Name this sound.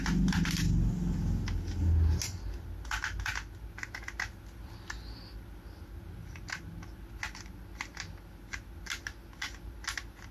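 toy buckle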